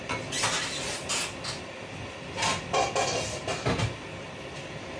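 Kitchen cookware clattering: a few short knocks and clinks between about two and a half and four seconds in, over a steady low hiss from a pan of broth heating on low fire.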